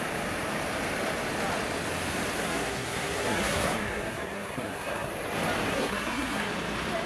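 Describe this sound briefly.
A fire engine's diesel engine running steadily at idle, mixed with street noise.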